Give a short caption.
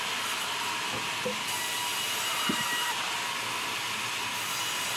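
Large sawmill band saw running with a steady loud hiss and a faint constant whine, with a few short knocks as wooden logs are handled on the saw table.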